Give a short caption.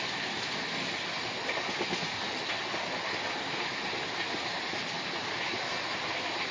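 Train running along the track, heard from inside a coach: a steady clatter and rumble of wheels on rails.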